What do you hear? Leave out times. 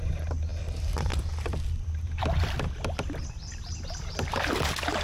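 Water moving around a fishing kayak under a steady low rumble, with scattered knocks.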